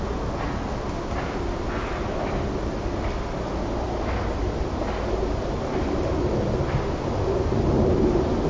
berlin wall of sound - tramfabrik near nordgraben. submitted by j.dickens & f.bogdanowitz 310809